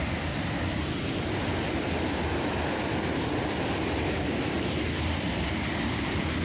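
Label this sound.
floodwater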